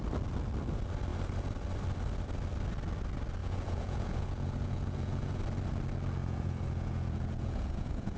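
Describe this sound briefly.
2006 Ducati Monster 620's air-cooled L-twin engine running at cruising speed, heard from the saddle under heavy wind rush on the microphone.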